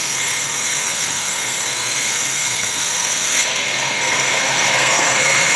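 Large sawmill band saw running and ripping a heavy log lengthwise as it is fed through the blade: a steady high whine over a harsh hiss, getting a little louder about five seconds in.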